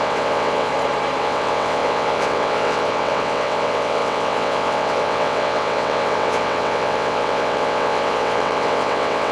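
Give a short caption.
Kubota 75 hp tractor's diesel engine running steadily, heard from inside the closed cab.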